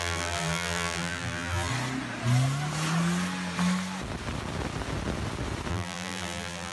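Off-road Jeep's engine revving hard under load while its mud tyres spin for grip, the pitch climbing through several revs. About halfway through it turns into a rough, noisy rush for a couple of seconds, then settles into a steady engine drone.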